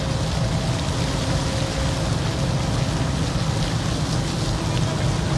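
Large ship's machinery running with a steady low rumble and a faint constant hum, over a continuous hiss of splashing water.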